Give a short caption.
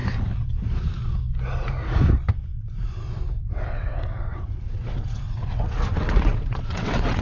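A person crawling over rocks and rubble: irregular scraping, shuffling and clothes rustling, with scattered knocks, over a steady low hum.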